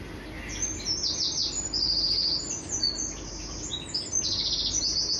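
Small birds chirping in quick, high-pitched trills from a television's speakers. The trills start about half a second in and come in several runs with short gaps.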